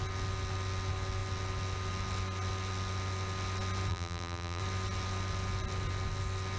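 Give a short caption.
FPV model aircraft's motor and propeller, heard from the onboard camera: a steady droning whine with wind rush over it, shifting slightly in pitch a couple of times.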